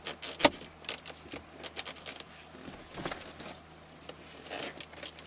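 Sharp plastic clicks, snaps and rattles as the shift boot and its console trim are worked loose by hand, with one loud snap just under half a second in.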